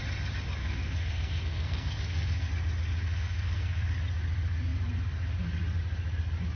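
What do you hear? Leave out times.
A train at the station platform.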